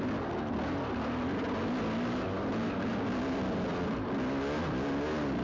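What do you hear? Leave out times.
Dirt bike engine revving up and down under throttle while being ridden, its pitch rising and falling repeatedly.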